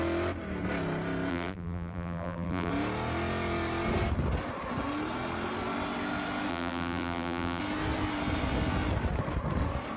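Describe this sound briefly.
Drift car's engine, heard from inside the cabin, revving up and falling back again and again through a run of slides, with tyres squealing beneath it.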